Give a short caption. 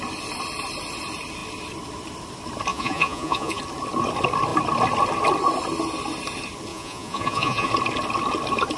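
Scuba diver's exhaled bubbles heard underwater.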